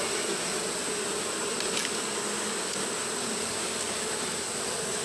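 Honeybees buzzing in a steady hum, with a few light clicks about one and a half and two and a half seconds in.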